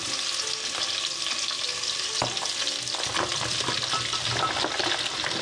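Carrots and pumpkin sizzling in hot coconut oil in a steel pot. Several sharp knocks as the pumpkin cubes are tipped in from a plastic bowl.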